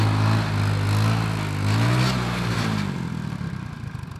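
Honda ATC three-wheeler's single-cylinder engine revving up and easing off as the trike slides on ice with little traction, rising in pitch about one and a half seconds in and then fading as it pulls away. It cuts off abruptly near the end.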